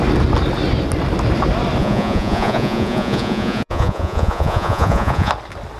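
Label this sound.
car engine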